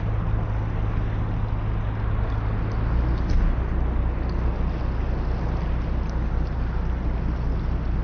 Veerweg, Bronkhorst, Netherlands - Bronkhorst Veerpont
Tugboat, Ferry, distant road traffic with siren in distance.
Soundfield Microphone, Stereo decode.